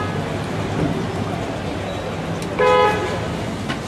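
A vehicle horn honking twice, two short toots about three seconds apart, over steady background noise.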